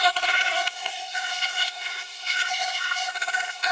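Electric sander running with a steady high buzzing whine as it sands the edges of a foam insulation board with 40-grit paper.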